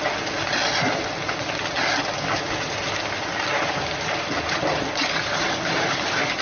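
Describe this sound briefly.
Garage fire burning, with a firefighter's hose stream spraying water onto it.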